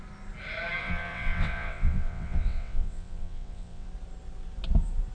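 A sheep bleating once: one long, wavering call lasting nearly two seconds. A few low thumps follow, and there is a sharp click near the end.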